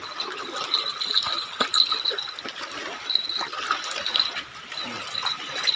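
Small waves lapping and trickling against a rocky lake shore, a steady fluttering wash with a few light knocks.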